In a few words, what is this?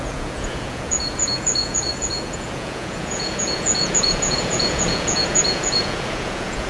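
bird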